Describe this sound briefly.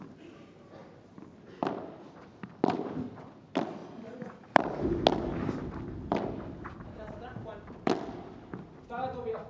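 Padel rally.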